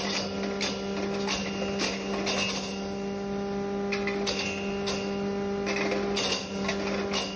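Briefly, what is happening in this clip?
Mini turmeric grinder's electric motor running with a steady hum, overlaid by irregular bursts of clattering and rattling as dried turmeric pieces are fed in and broken up in the grinding chamber.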